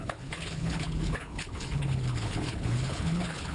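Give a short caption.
Rally car engine heard from inside the cabin, pulling hard along a gravel stage, its note rising and dropping several times as the driver shifts and lifts. Gravel and stones rattle under the car throughout.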